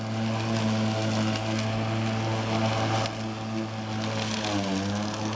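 Homemade remote-control robotic lawn mower running steadily as it drives across the grass, a constant pitched hum. Its pitch dips briefly and recovers about four and a half seconds in.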